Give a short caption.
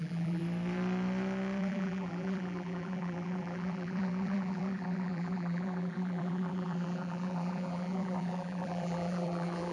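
Dodge Ram pickup's Cummins turbo-diesel at full throttle, pulling a weight-transfer sled.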